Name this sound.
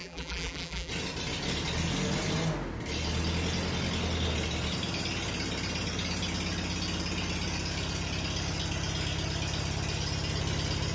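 tractor engine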